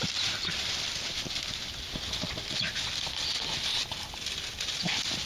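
Dry grass, twigs and briars crunching and crackling underfoot and as beagles push through the thicket, with irregular sharp snaps of breaking stems.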